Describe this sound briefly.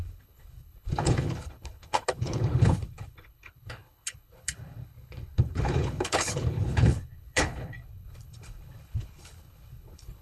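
Bursts of rustling with several sharp knocks and clicks, the sounds of a person moving about and handling things in a small room.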